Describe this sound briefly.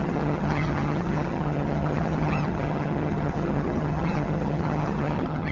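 Steady low hum of a tugboat's engine over water and wind noise.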